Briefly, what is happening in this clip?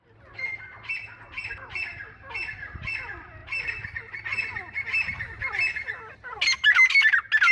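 Grey francolin calling.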